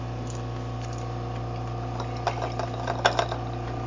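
Small clicks and clinks as small objects are handled in a porcelain teacup on its saucer. There are a few faint ticks in the first second and a cluster of sharper clicks in the second half, over a steady low hum.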